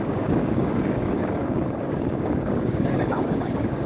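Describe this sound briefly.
Steady rumbling wind buffeting on the microphone mixed with a motorbike's engine running while riding along.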